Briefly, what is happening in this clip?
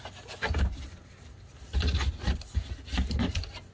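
Rubber V-ribbed serpentine belt being pulled and worked off its pulleys by hand, rubbing and scraping against the pulleys and engine parts.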